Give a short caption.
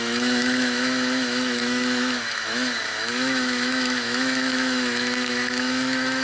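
Kart engine running at high revs, heard from on board.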